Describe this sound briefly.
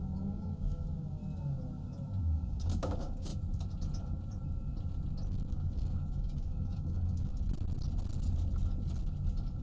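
A 35-ton excavator's diesel engine and hydraulics running under load, heard from inside the cab, with a steady high whine over a deep rumble.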